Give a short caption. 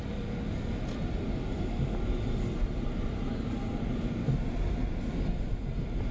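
Engine and road noise inside a moving Ford car's cabin.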